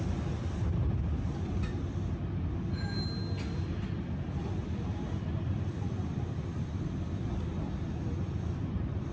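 Hanshin Jet Car local train standing at a station, heard from the driver's cab: a steady low rumble from the train, with a couple of clicks and a brief high beep about three seconds in.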